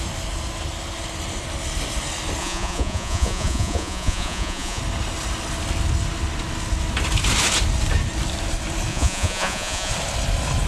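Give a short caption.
Link-Belt tracked hydraulic excavator working demolition: a steady diesel rumble with a hydraulic whine, broken now and then by cracks and crashes of splintering wood and falling debris.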